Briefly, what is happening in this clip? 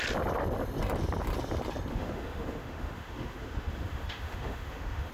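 Wind buffeting the microphone over the steady low rumble of a moving vehicle.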